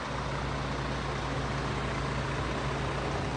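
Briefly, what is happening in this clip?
MAN TGS 35.430's diesel engine idling steadily, a constant low hum.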